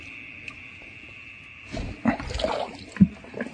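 Crickets chirring steadily in a high band. From about two seconds in, irregular rustling and light clicks of someone moving through wet vegetation.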